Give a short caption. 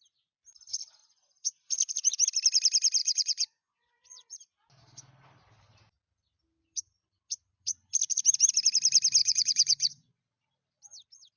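Sunbird (sogon) singing.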